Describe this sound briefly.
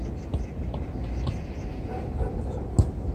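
Futsal play.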